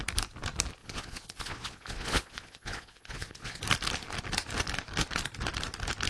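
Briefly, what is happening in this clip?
Plastic bag crinkling and crumpling in a continuous run of irregular crackles.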